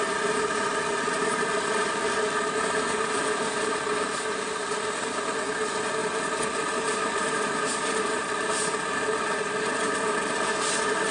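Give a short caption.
A machine running with a steady, unchanging drone.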